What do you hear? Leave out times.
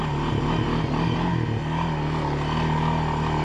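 Honda FourTrax ATV engine running under way.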